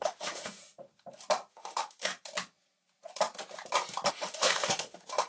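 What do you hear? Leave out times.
Plastic sport-stacking cups being stacked up and down at speed on a stacking mat: a rapid run of hollow clattering clicks.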